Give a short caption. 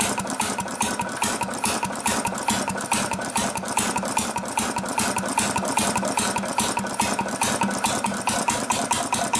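1937 Tate experimental compound-compression two-stroke engine running at a steady speed, firing in an even, rapid beat.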